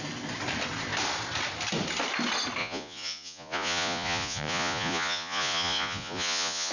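Repeated crashes and clattering as objects are knocked about and broken, with glass bottles clinking and breaking.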